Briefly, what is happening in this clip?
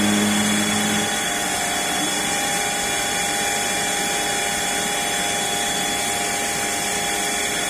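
Awea BM-1020 CNC machining center running with a steady hum and a few steady whining tones.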